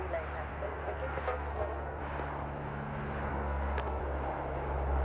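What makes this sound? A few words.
turboprop aircraft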